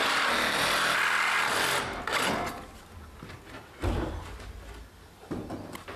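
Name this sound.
handsaw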